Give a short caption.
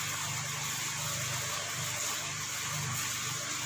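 Steady low hum with an even hiss over it, a constant background drone with no distinct events.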